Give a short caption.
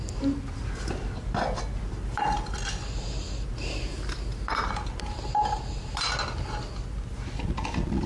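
Metal camping cook-kit pots and lids clinking and clanking irregularly as they are handled, fitted together and set down, a few strikes ringing briefly.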